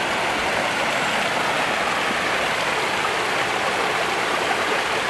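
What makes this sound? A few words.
waterfall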